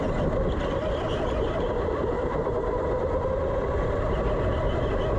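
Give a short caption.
Electric go-kart motor whining under way.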